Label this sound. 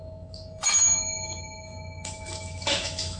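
service bell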